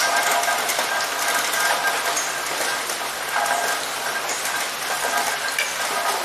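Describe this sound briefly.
Steady rain falling on a hard surface: a dense hiss of drops with many small ticks and splashes.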